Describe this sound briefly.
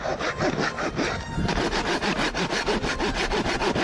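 Hand saw cutting through the base of a standing tree trunk in fast, even back-and-forth strokes.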